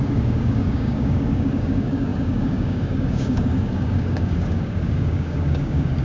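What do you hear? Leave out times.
Pickup truck driving, heard from inside the cab: a steady low rumble of engine and road noise.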